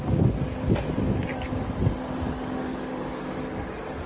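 Wind gusting on a phone microphone, with low rumbling buffets in the first couple of seconds, then settling to a low steady hum.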